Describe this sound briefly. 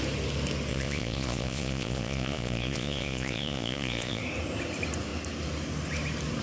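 Outdoor woodland ambience.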